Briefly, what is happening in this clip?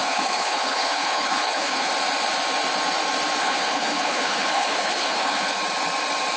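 Heat gun blowing hot air without a break: an even rush of air with a thin steady tone in it. The hot air is directed at a smartphone's cracked screen to soften the adhesive so the LCD can be lifted off.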